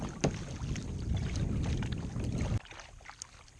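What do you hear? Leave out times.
Kayak paddling: the paddle blades dip and splash in the water in repeated strokes, with drips.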